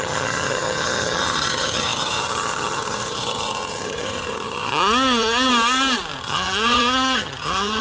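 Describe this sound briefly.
Gasoline two-stroke engine of a radio-controlled racing boat running flat out at a high whine. Its pitch drops and climbs back as the throttle is eased through turns.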